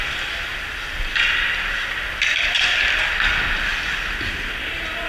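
Ice hockey play on a rink: skate blades scraping the ice as a steady hiss, with a few sharp clacks of sticks and puck. The loudest clacks come as a quick cluster about two to two and a half seconds in.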